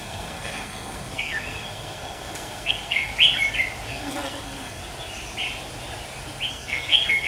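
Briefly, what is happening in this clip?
Red-whiskered bulbul singing.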